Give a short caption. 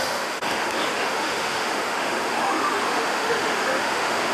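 Steady outdoor wash of wind and distant ocean surf.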